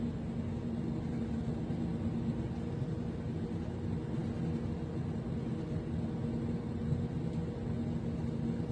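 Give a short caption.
Cabin noise inside a Class 390 Pendolino electric train: a steady low rumble with a constant hum, and a few faint knocks.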